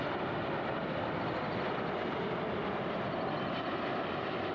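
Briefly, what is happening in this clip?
Twin-engine jet airliner (Boeing 777) on final approach and landing: a steady jet-engine roar with a whine that slides down in pitch as the aircraft passes.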